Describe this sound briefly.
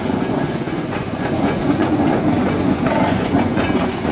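Small steam tank locomotives working in a yard: a steady rush of exhaust and hissing steam.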